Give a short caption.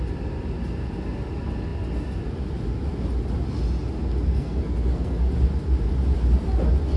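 Hankyu 9000-series electric train pulling away and gathering speed, heard from inside the car: a steady low rumble of the running gear.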